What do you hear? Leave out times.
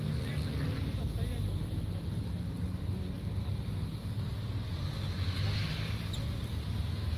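Road traffic passing on a busy street, a steady low rumble with vehicles swelling past.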